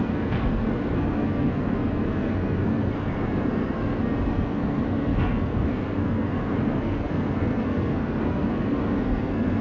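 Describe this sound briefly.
Inside a moving R160A subway car: the steady rumble of the train running on the rails, with a few sharp clicks along the way.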